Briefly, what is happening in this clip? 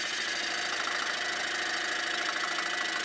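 CNC mill spindle running as a boring bar cuts a cylinder bore in a Lotus 910 aluminium engine block.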